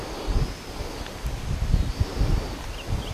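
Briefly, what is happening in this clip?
Wind buffeting the microphone.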